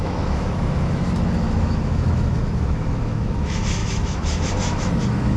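Scania R450 lorry's 13-litre straight-six engine and road noise, a steady low rumble as it drives slowly under a heavy load. About four seconds in comes a short run of quick soft ticks, and near the end a pitched tone swoops in and then holds, slowly falling.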